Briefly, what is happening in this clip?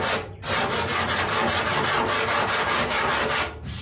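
Sanding block with sandpaper rubbed back and forth by hand over primer on a 1968 Pontiac Firebird's steel front fender, in rapid, even rasping strokes.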